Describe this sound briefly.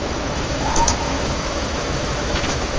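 A few faint, sharp clicks over quiet, steady background noise.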